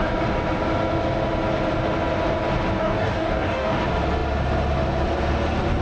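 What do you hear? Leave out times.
Daimler Ferret Scout Car's Rolls-Royce B60 straight-six petrol engine and drivetrain running under way at road speed, with several steady whining tones that drift slowly in pitch as the speed changes.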